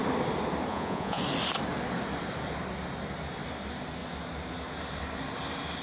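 Steady loud hiss of steam venting from Milwaukee Road No. 261, a 4-8-4 steam locomotive, over a low steady engine hum.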